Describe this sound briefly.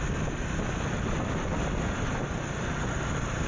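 Wind buffeting a phone's microphone on a moving motorcycle: a steady, rumbling rush of noise heaviest in the low end, with the ride's road and motor noise beneath it.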